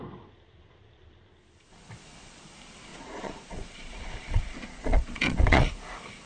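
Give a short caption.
Underwater camera housing's hiss.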